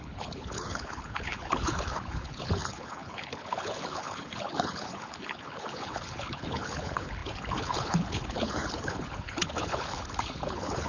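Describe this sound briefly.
Kayak paddle blades dipping and pulling through calm canal water.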